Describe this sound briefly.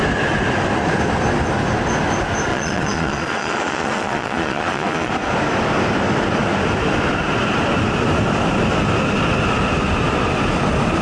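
Coupled E5 and E6 series Shinkansen train pulling into the platform and slowing.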